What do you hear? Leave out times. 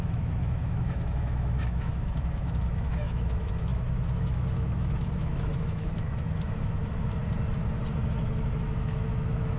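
Kenworth W900 crane truck's diesel engine running steadily while the truck is driven, heard from inside the cab as a loud, even drone.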